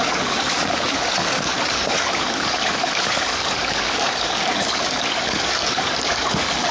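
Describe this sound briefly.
Small forest brook trickling and babbling steadily.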